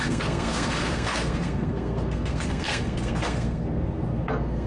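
Crunchy cookie being bitten and chewed close to the microphone: quick crunches for the first second and a half, then a few separate crunches.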